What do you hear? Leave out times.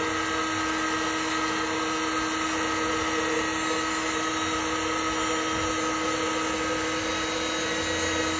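Electric heat gun running steadily: a constant motor whine over the rush of blown air.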